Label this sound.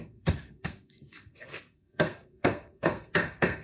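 knocking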